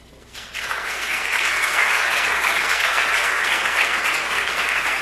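Audience applauding, starting about half a second in and quickly building to full, steady applause.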